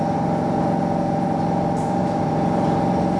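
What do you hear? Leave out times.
Airbus A320's CFM56 jet engines at taxi power, a steady muffled hum with two held tones, heard through the terminal's window glass.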